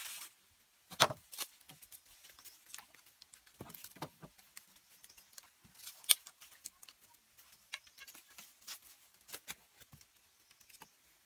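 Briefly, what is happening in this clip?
Scattered knocks, taps and scrapes of bamboo poles being handled and cut by hand.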